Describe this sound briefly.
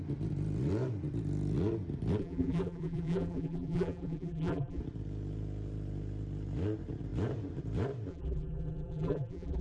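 Suzuki GSX-R1000 L9R inline-four superbike engine with a Yoshimura titanium exhaust, running at a steady speed.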